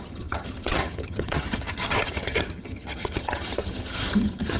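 A printed product packaging pouch being torn open and crinkled by hand: irregular crackling and rustling, with one sharp snap about a second in.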